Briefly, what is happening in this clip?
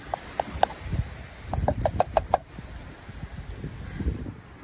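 Metal spoon clinking and scraping against the inside of a camp kettle while ground meat is stirred in it: quick runs of light ringing taps.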